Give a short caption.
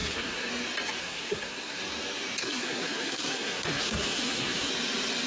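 A steady mechanical hum, with several sharp plastic clacks and clinks as baby bottles are set into the rack of a UV baby-bottle sterilizer and its door is handled.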